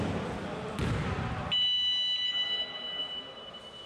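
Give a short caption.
Player voices and court noise.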